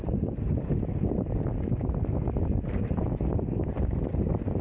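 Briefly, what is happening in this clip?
Wind rushing over an action camera's microphone as a mountain bike descends a dirt trail, mixed with the bike rattling over bumps and its tyres running over dirt and dry leaves.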